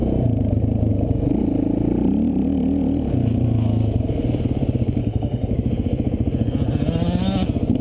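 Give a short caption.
Quad bike engine running hard, heard close up from a camera mounted on the machine, its engine speed rising and falling as the rider works the throttle.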